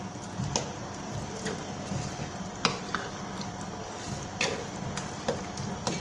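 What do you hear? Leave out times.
Wooden spatula stirring minced meat in a metal pot, with irregular light knocks of the spatula against the pot's side.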